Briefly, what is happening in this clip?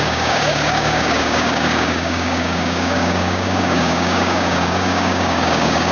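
Off-road Jeep Wrangler's engine working under load, revving up and down.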